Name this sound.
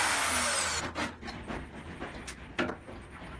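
power drill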